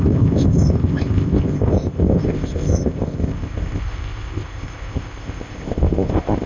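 Safari 4x4 jeep driving on a rough dirt track: the engine running under a constant low rumble, with frequent knocks and rattles from the vehicle jolting.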